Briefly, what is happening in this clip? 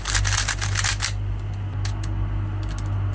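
Layers of a stickerless 3×3 speedcube being turned quickly by hand.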